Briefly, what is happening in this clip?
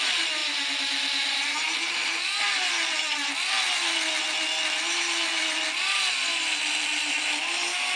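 Electric angle grinder with an abrasive disc grinding rust off a steel meat cleaver blade: a steady high motor whine over the hiss of the disc on the steel. The pitch sags and recovers as the disc is pressed and eased along the blade.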